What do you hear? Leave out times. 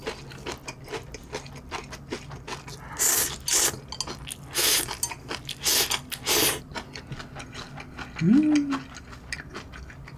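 Instant ramen noodles being slurped from the bowl in a string of short slurps, with chewing in between.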